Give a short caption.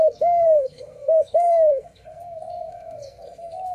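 Spotted dove cooing.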